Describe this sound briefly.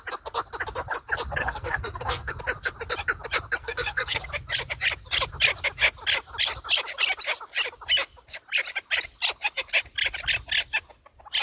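Chukar partridges calling: a rapid, unbroken series of short sharp calls.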